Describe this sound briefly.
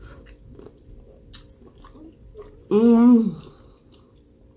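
Close-up chewing of a garlic shrimp dipped in alfredo sauce: soft, wet mouth clicks and smacks.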